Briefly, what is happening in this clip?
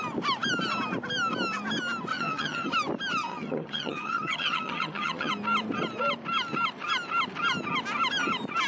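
A flock of herring gulls calling.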